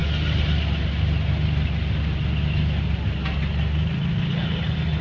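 Engine of a late-1930s Ford convertible running steadily at low speed as the car creeps past.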